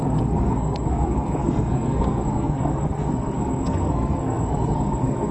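Passenger train running steadily, heard on board: a constant low rumble of the running train, with a few faint light clicks and rattles.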